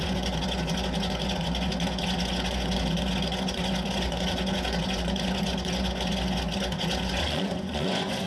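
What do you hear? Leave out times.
Ford F100's small-block V8 on a straight-through Black Widow exhaust with an X-pipe, accelerating hard.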